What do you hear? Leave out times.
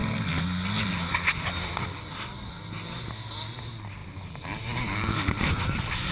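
Motocross bike revving hard as it rides over a jump close by, its engine note fading as it pulls away, with other dirt bikes running in the distance.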